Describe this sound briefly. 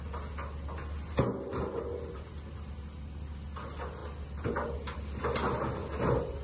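Crawler bulldozer working: a steady low engine drone under irregular clanks and creaks from its steel tracks and blade.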